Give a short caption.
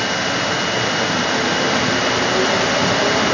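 Metro train running through a station and picking up speed, heard from inside the car: a steady running rumble that grows louder.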